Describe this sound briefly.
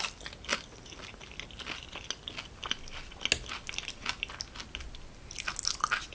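Close-miked chewing of cheese-sauce-covered loaded fries, with frequent small clicks of the mouth and food.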